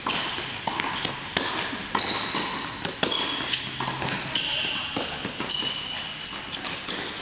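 Tennis rally in doubles on an indoor hard court: a string of sharp pops from rackets striking the ball and the ball bouncing on the court, several a second at an uneven pace.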